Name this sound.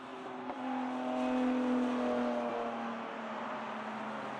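race car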